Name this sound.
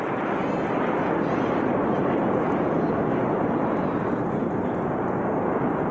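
jet aircraft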